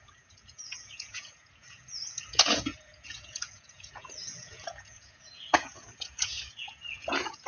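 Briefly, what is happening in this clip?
Hands and legs squelching and splashing through wet mud and shallow muddy water, with scattered drips and small sloshes; a few louder splashes stand out, irregularly spaced.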